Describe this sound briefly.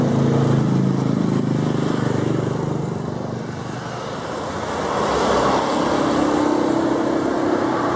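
Boeing 737 jet airliner's engines at take-off thrust: a loud, continuous jet roar as it rolls down the runway and climbs away.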